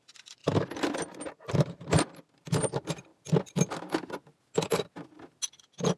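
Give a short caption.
Metal hand tools (chrome ratchets, sockets and extensions) clanking and jangling against each other and the metal toolbox as they are lifted out by hand, in quick irregular clatters.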